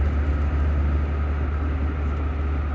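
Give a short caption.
A 1988 Volvo 244 cruising on an open road, heard from inside the car: a loud, steady low drone of engine and road noise that does not rise or fall.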